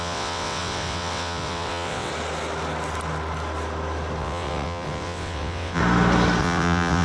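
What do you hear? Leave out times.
Yamaha 115 outboard motor running steadily at cruising speed under the rush of wind and water.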